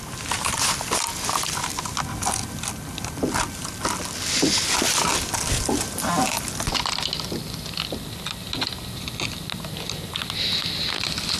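Irregular crackling and clicking of dry redwood needle litter and camera handling as the camcorder is moved down to ground level.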